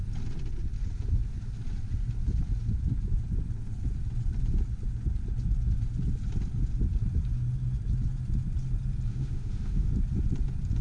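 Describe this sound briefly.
A vehicle on the move: a steady, low, rough rumble of engine, road and wind noise.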